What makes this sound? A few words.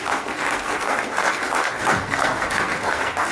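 applause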